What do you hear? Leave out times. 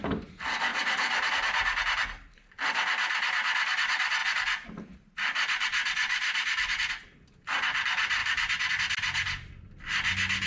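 Valve grinding compound rasping between a Tecumseh engine's exhaust valve and its seat as the valve is lapped with a suction-cup lapping stick spun back and forth between the palms.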